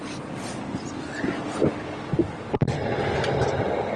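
Knocks and bumps of someone climbing into a car's rear seat: two soft knocks, then a sharp double knock about three-quarters of the way through, over quiet cabin hiss.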